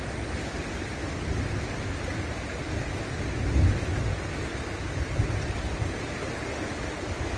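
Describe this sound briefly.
Shallow river flowing steadily over a gravel bed, with wind buffeting the microphone in low gusts.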